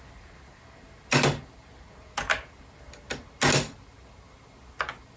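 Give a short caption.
About half a dozen separate keystrokes on a computer keyboard, unevenly spaced with pauses between them; the last is the loudest.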